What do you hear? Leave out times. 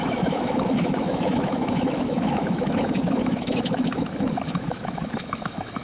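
Homemade metal lathe, driven by an electric lawnmower motor, running while cutting a test workpiece: a steady high whine over rough, crackling cutting noise with scattered small ticks.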